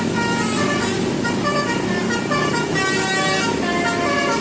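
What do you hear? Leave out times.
A tour bus's multi-tone 'telolet' horn playing a quick tune of short notes that step up and down in pitch, over the steady rumble of engines on the road.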